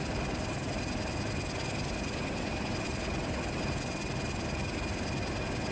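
British Rail Class 31 diesel locomotive's English Electric V12 engine running steadily while the locomotive stands at the platform, a deep steady rumble with a thin high whine held over it.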